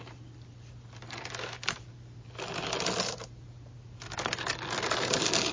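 Plastic water bottle filled with water, baby oil and pebbles being turned and shaken in the hands, in two noisy bursts, one about halfway through and one near the end, with a single click about one and a half seconds in.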